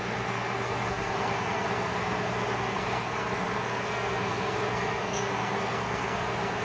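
Ship's engine-room machinery running with a steady, low droning hum.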